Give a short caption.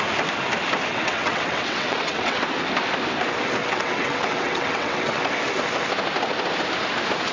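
Veneer-line machinery in a plywood mill running: a steady rush of noise with dense fine clicking and rattling from the conveyors and veneer handling.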